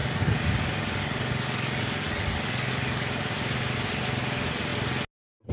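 Kolecers, wooden wind propellers on tall poles, whirring in a strong wind as a steady low drone. The sound cuts off abruptly about five seconds in, then wind buffets the microphone in gusts.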